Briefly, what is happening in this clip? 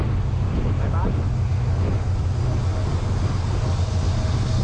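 Steady low engine drone inside a moving bus, with passengers' voices in the background.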